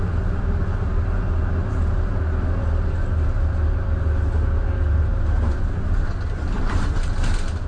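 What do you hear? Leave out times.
Scania K320IB bus's 9-litre five-cylinder diesel running under way, a steady low drone with a faint whine that slowly rises and falls in pitch.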